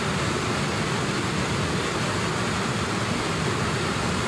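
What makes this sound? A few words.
river rapids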